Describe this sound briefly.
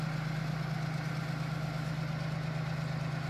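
EMD SW1200 switcher locomotive's 12-cylinder diesel engine running with a steady low drone as it rolls past.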